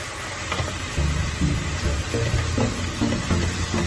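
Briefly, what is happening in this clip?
Chicken pieces sizzling as they sauté in a stainless steel pot, with a wooden spatula scraping and tapping against the pot as they are stirred.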